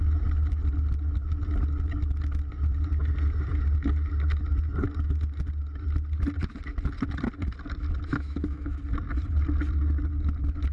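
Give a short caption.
Wind buffeting a GoPro Hero 3 camera's microphone on a mountain bike descending a dirt trail: a steady low rumble, with many small clicks and knocks of the bike rattling over rough ground.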